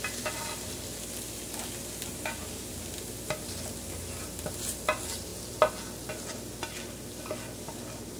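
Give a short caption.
A cooking utensil scraping and tapping against a frying pan as stir-fried vegetables are pushed out onto a plate: faint, scattered light clicks and scrapes.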